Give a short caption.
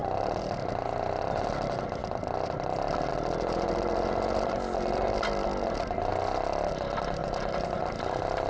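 Homemade go-kart's small engine, running cold, pulling away from idle and running under load.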